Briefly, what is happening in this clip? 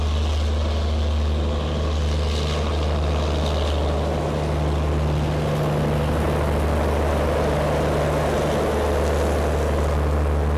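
Diesel locomotive engine running with a deep, steady drone.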